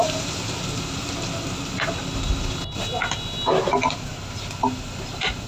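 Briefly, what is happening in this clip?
Sliced onions frying in oil in a pot, a faint steady sizzle, with scattered sharp clicks and ticks.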